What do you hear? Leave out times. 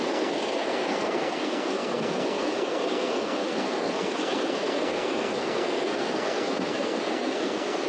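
Fast-flowing river running over a shallow rocky run: a steady, even rush of water.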